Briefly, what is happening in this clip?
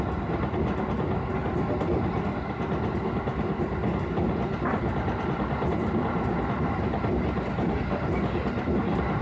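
Running sound inside a JR East 211 series electric train car at speed: a steady rumble of wheels on rail with a faint hum, and occasional clicks of rail joints over it.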